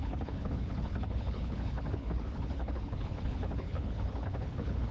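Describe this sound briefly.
Narrow-gauge steam train running with a steady rumble.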